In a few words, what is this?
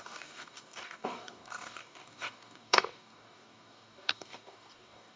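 footsteps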